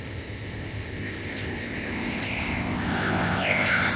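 A motor vehicle's engine running on a nearby road, growing steadily louder as it approaches.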